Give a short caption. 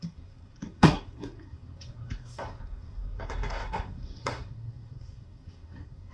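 Scattered light clicks and knocks of flat-pack nightstand parts being handled during assembly.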